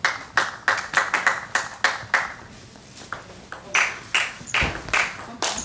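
Celluloid-type table tennis ball clicking off bats and the tabletop: a quick run of sharp clicks, about four a second, in the first two seconds. After a short lull comes another run from about four seconds in, with one dull thud among them.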